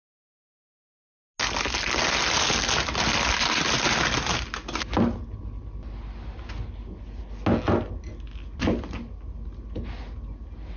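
Plastic packaging crinkling loudly for about three seconds, starting about one and a half seconds in. Then a kitchen knife cuts through the base of a clump of shimeji mushrooms, knocking a few times on a plastic cutting board.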